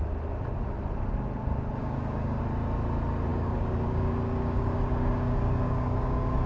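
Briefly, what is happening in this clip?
Triumph Tiger 1200 Rally Pro's three-cylinder engine running at a steady cruise, its pitch rising and falling gently with road speed, over a steady low rumble of wind and road noise.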